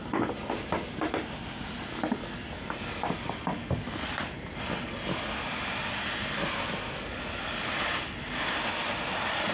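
Granulated sugar poured from a paper bag onto cut pears in a steel pot: a soft hiss of pouring crystals that starts about four seconds in and swells near the end. Before it come a few light clicks.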